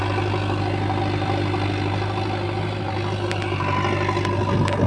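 Tractor diesel engine idling steadily with an even low hum. Near the end, wind or handling noise rumbles over the microphone.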